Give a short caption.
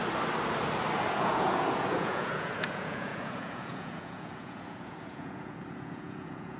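A road vehicle passing by.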